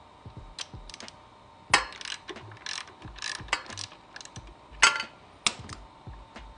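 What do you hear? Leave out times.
Hand ratchet clicking in short irregular runs as a 14 mm socket backs out a motorcycle engine-mount bolt, with a few louder clicks among them.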